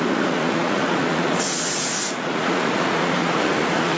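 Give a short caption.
NJ Transit Comet passenger coaches rolling slowly past on the rails, a steady running rumble with a faint hum.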